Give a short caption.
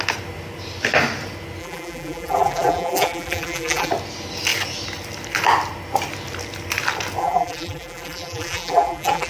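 Metal spoon stirring thick vegetable fritter batter in a glass bowl: irregular clinks and scrapes of the spoon against the glass.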